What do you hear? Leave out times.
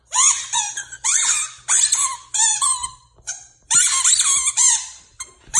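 Squeaky ball toy squeaking over and over as a corgi chews it: runs of short, wavering high squeaks with a couple of brief pauses.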